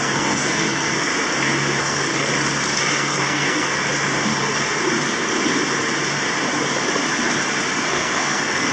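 Hot-spring water pouring and splashing steadily into a tiled bath: a constant, even rush of falling water.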